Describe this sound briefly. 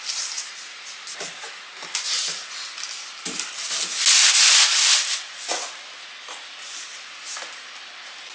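Packing of a large cardboard box being torn off and the box opened: bursts of plastic wrap and tape tearing and crinkling and of cardboard rubbing.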